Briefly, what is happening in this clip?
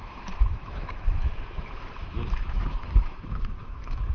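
Water sloshing and splashing at the surface, heard through a submerged camera, with irregular muffled low thumps as the swimmer moves against a float.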